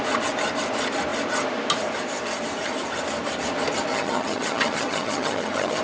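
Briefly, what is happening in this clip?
Flat metal file rasping across a metal part clamped in a vise, in quick, evenly repeated strokes.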